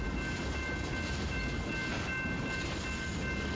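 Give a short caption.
Freight train cars rolling past at close range: a steady rumble of steel wheels on rail with some clickety-clack, and several steady high-pitched tones ringing over it throughout.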